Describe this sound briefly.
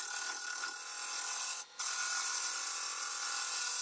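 Turning tool cutting a large oak blank spinning on a wood lathe: a steady scraping hiss of the tool shearing the wood, broken by several brief gaps.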